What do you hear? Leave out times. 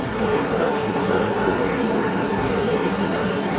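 A steady mechanical hum holding a few constant tones.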